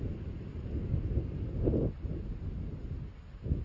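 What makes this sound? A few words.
wind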